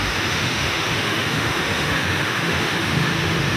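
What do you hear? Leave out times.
Empty cement tank wagons of a freight train rolling slowly past in rain: a steady rush of rain and wheel noise, with a low hum that comes and goes.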